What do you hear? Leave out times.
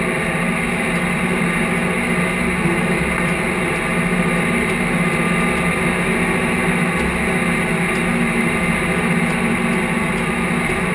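Case IH tractor's diesel engine running steadily under load while pulling a field cultivator.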